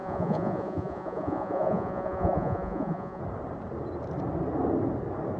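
Jet engines of a Go Air Airbus A320-family airliner at take-off power during the climb-out, heard from the ground as a steady roar whose loudness rises and falls gently.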